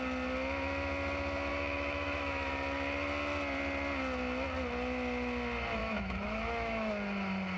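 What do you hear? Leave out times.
A BMW S1000RR's inline-four engine at speed, its pitch rising and falling as the revs climb and drop through the corners, with wind rushing over the microphone.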